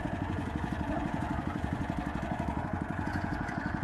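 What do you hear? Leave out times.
Small fishing boat's engine running steadily at an even speed, a fast, unbroken putter.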